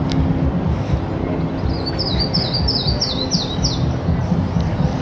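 A songbird singing a quick run of about eight short, falling chirps from about two seconds in to about four seconds in, over a steady low background hum.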